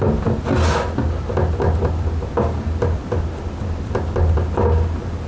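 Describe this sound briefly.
Fingers pressing and patching tart dough against the sides of a fluted metal tart tin: faint, irregular taps and clicks.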